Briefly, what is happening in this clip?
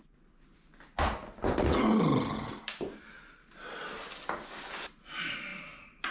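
A man panting and grunting with effort while doing shrugs with heavy plate-loaded dumbbells.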